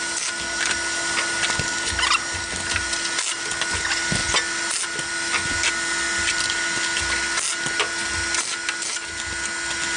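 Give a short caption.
MIG welder tack-welding a new steel body panel, a steady crackling through the whole stretch. The shielding gas has not been turned on, which the welder blames for welds that would not come out clean.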